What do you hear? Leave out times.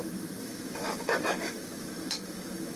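Vinegar with Pernambuco-wood shavings and alum simmering in a bowl on a gas cooker: a steady low rushing.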